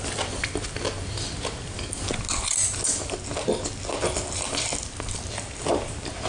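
A person eating fried egg noodles (bakmi): slurping noodle strands and chewing with the mouth, in short irregular smacks and slurps.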